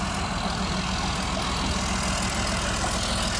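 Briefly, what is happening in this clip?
Leopard 2 main battle tank's V12 diesel engine running steadily at low revs.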